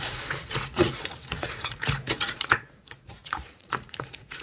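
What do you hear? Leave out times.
Hands pressing and kneading a crunchy iceberg slime.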